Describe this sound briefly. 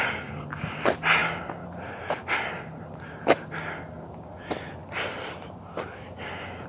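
A man's heavy, laboured breathing from exertion, with his footsteps.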